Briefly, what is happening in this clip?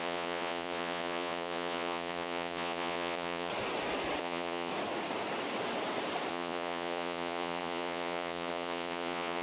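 Shallow rocky river rushing over boulders through riffles: a steady rush of water.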